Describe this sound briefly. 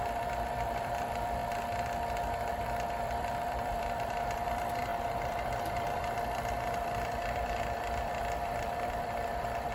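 Small electric buzzer sounding a steady tone inside a glass bell jar as the air is pumped out, heard over the low, even running of an electric vacuum pump. The thinning air in the jar carries the buzz less well.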